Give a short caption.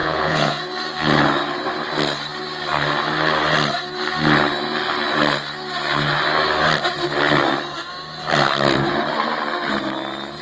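Electric JR Propo Forza 700 RC helicopter flying.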